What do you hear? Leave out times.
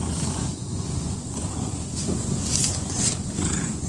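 Domestic cat purring steadily while being stroked.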